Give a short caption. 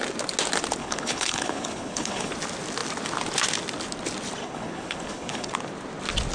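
Dry twigs and brush crackling and snapping as someone pushes through dense undergrowth, in irregular sharp snaps.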